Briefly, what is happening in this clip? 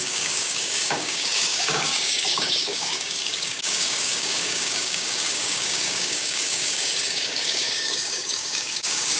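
Fish curry boiling in a wide pan on a gas stove, a loud steady bubbling hiss.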